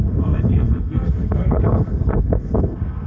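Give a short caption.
Wind buffeting the camera's microphone: a constant low rumble with crackling and several louder gusts.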